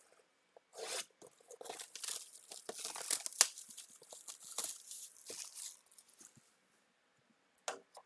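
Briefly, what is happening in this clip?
Cardboard trading card boxes being torn open and foil card packs rustling as they are pulled out and handled.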